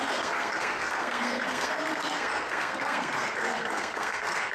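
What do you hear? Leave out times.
A small group of people applauding, a steady stream of hand claps.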